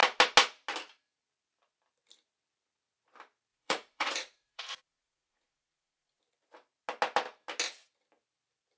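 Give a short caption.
Hammer striking a steel chain-breaker block on a wooden stump, driving a bicycle chain pin out, in three bursts of several quick taps. Before that, scattered clinks and rattles of the roller chain being handled.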